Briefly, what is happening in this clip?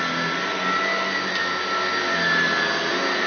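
Shark NV680 Powered Lift-Away upright vacuum cleaner running in carpet mode with its brush roll on, pushed back and forth over carpet: a steady loud motor whine with one higher tone wavering up and down.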